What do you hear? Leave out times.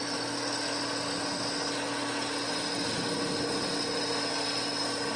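Wood lathe running while a gouge cuts the spinning wooden blank: shavings peel off in a steady hiss over the steady hum of the lathe.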